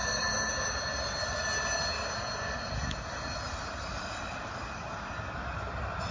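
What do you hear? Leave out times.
Intermodal freight train's double-stack container and trailer cars rolling past at close range: a steady rumble of steel wheels on rail.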